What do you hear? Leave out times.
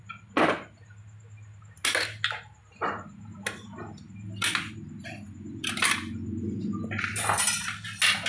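Screwdriver and steel parts clicking and clinking inside an automatic transmission's aluminium case as the B2 clutch pack is pried out: a dozen or so sharp, irregular metal clicks, with some scraping in between.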